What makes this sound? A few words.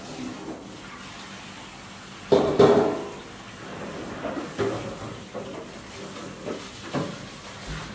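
wok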